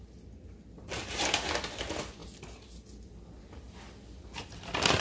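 Crinkly rustling of crisp fried onions being crumbled and sprinkled by hand over rice, in two bursts: one about half a second in lasting about a second, one near the end.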